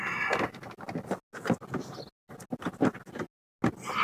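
Hands fitting a plastic fuse-box cover panel and handling loose wiring: scattered light knocks, clicks and rustling, with one sharp click near the end.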